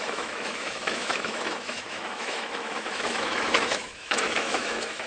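Pivot Switchblade mountain bike rolling over a rocky dirt trail: steady tyre noise and mechanical rattle, with scattered light ticks, dropping away briefly a little past three and a half seconds in.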